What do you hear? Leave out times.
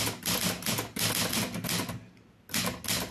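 Litton Royal 203 manual portable typewriter being typed on in quick runs of keystrokes, the typebars clacking against the platen, with short pauses between runs.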